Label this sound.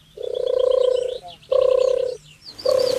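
animal calls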